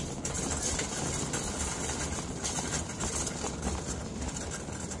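Shopping cart being pushed along a store floor: a steady rolling rumble from the wheels with a continuous rattle from the wire basket.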